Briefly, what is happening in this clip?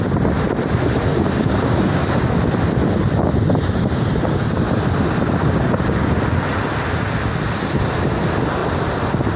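Sea waves breaking and washing up a sandy beach, with strong wind buffeting the microphone in a steady low rumble.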